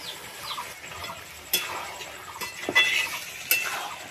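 A few sharp clinks of metal utensils against steel cookware, with birds chirping in the background.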